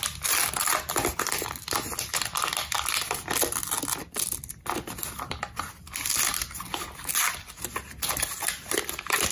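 Card-pack wrapper crinkling and tearing as it is handled and opened, a run of irregular crackles.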